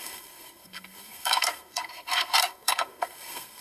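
Open-end steel wrench clinking against a bolt on the car's underside as it is fitted and turned by hand: a quick series of sharp metallic clicks, mostly between about one and a half and three seconds in.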